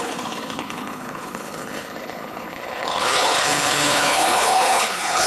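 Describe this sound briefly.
Zenoah G320 two-stroke engine with a V2 Dominator tuned pipe in a 1/5-scale HPI Baja SS, revving hard and backing off again and again as the car runs back and forth, with a few short throttle blips and two quieter gaps. The high-speed needle is set slightly lean.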